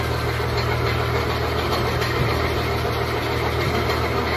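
A steady mechanical drone: a low hum under an even hiss, from a motor running close by.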